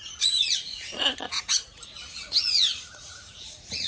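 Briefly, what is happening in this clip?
Aviary birds chirping and calling.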